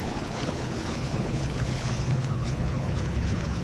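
Storm wind buffeting the microphone aboard a motorboat, over the low, steady running of its engine.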